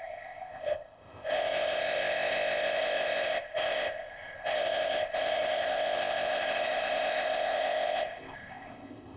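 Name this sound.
steam whistle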